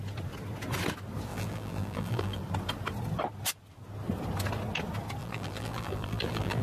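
Light clicks and knocks of small wooden pieces being handled and set against a wooden panel on a workbench, the sharpest two about one and three seconds in, over a faint steady hum.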